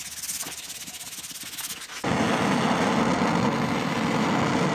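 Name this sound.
gas torch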